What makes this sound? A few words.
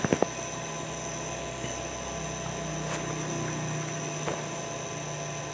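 hum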